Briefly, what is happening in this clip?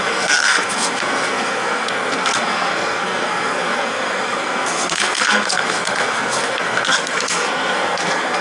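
Plastic parts of a Robots in Disguise Optimus Prime Transformers figure clicking, rattling and scraping as it is handled and its limbs and pieces are moved. The clicks come in scattered clusters.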